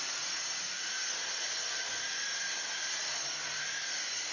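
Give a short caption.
Handheld electric disc sander running steadily as it sands a terrazzo floor: a continuous grinding hiss with a thin whine that wavers slightly in pitch.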